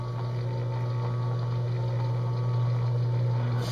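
Electric drill press motor running steadily with a low hum. A faint hiss comes in near the end.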